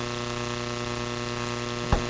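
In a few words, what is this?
electrical hum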